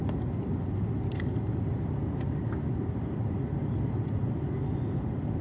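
Steady low roar of an Airbus A330-200's engines and airflow heard inside the passenger cabin in flight, with a few faint clicks.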